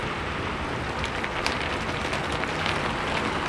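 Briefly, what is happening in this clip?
Cotton swab dabbing white acrylic paint onto a canvas: soft, irregular light taps over a steady faint hiss.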